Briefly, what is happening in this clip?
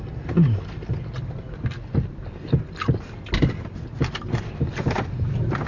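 Eating sounds from fried chicken.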